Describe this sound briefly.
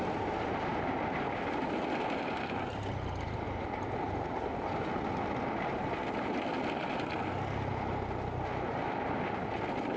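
Small 125cc trail motorcycles riding one after another across a bamboo bridge, engines running under a steady rush of noise.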